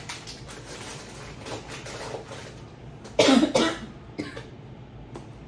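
A woman coughs, a short burst of coughing about three and a half seconds in, over light clicks and rustles of kitchen items being handled.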